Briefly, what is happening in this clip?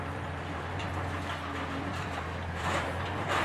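Hitachi ZX 870-3 high-reach demolition excavator's diesel engine running steadily.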